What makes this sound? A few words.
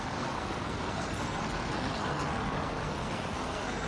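siren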